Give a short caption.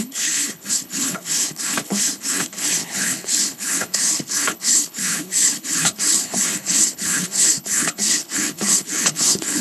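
Bow drill running fast.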